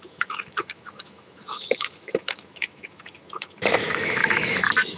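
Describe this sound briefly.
Red fox chewing and crunching food on the ground: an irregular run of small, sharp clicks and crunches.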